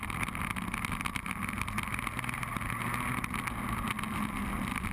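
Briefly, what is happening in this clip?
Racing kart engine heard close up from a camera mounted on the kart, running hard on a lap: its pitch rises steadily along the straights and drops sharply as the driver lifts for corners, several times over.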